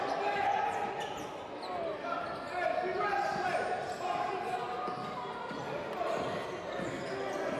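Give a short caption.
Basketball bouncing on a hardwood gym floor, with many voices talking throughout, echoing in a large gymnasium.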